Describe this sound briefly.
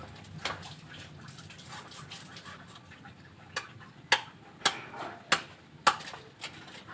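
Light splashing of water in a tub as hands work in it, with a run of sharp knocks and clicks.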